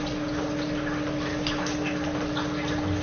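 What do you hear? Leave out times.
Steam hissing steadily from a Teflon steam hose pushed into a frozen hot-water pipe to thaw it, with scattered drips and spatters of water and a steady low hum.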